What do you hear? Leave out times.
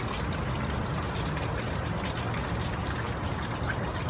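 Steady rain falling, with many individual drops ticking sharply over an even hiss.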